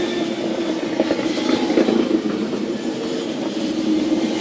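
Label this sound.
staple gun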